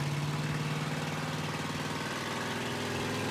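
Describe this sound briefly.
Big lifted mud truck engine held at steady revs while pulling against another truck in a tug of war.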